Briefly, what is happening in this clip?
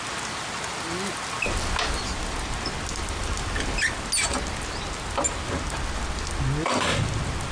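Steady rain falling.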